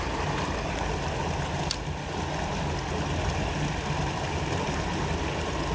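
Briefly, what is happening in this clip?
Steady rush of water pouring through a concrete culvert into the canal.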